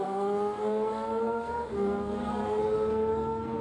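Two drag-racing motorcycles at full throttle. The engine pitch climbs steadily and drops sharply at each upshift, once right at the start and again about two seconds in.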